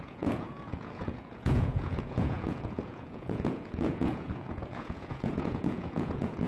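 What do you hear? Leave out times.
Fireworks display going off in a dense, continuous barrage of bangs and crackling, starting suddenly.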